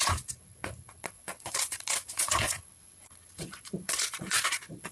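Kitchen shears snipping and crunching through the spiny shell of cooked king crab legs, in short irregular bursts of cracking shell.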